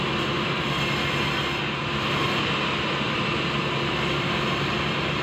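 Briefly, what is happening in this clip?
Sawmill band saw running steadily as it cuts through a large log of soft wood, a continuous hissing whine.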